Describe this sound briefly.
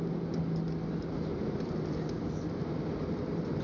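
Airbus A320's CFM56 jet engines and landing roll heard from the cabin over the wing.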